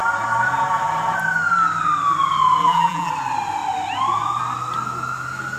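An emergency vehicle's wailing siren: the tone holds high, slides slowly down over a couple of seconds, then sweeps back up about three and a half seconds in. A low steady hum runs underneath.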